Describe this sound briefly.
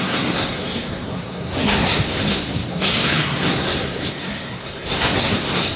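Vertical form-fill-seal pouch packing machine with a multihead weigher running.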